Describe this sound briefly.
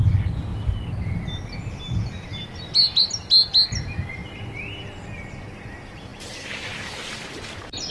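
Songbirds singing, with many short high chirps and trills repeating throughout.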